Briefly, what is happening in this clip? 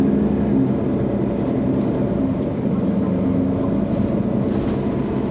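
Mercedes-Benz Citaro city bus.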